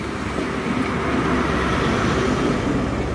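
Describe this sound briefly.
Diesel power car of an InterCity 125 HST passing and drawing away.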